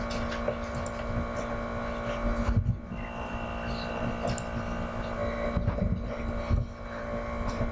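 Steady electrical-sounding hum over an uneven low rumble, like fan or microphone background noise, with a few faint ticks.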